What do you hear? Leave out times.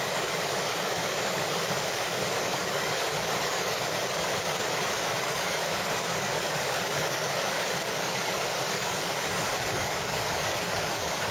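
Whitewater river rapids rushing, a steady unbroken rush of churning water.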